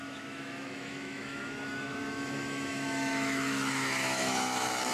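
Saito-powered RC Hurricane model aircraft's engine and propeller running at speed on a low pass. It grows louder as the plane closes in, and its pitch drops as it goes by about four seconds in.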